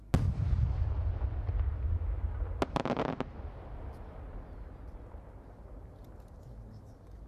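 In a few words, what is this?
firework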